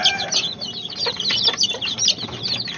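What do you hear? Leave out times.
A flock of desi (country) chicks, about six weeks old, peeping continuously in a dense, high chatter.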